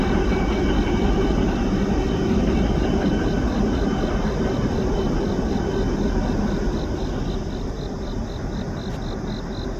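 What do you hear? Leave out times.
Freight train rumbling and slowly fading as it pulls away.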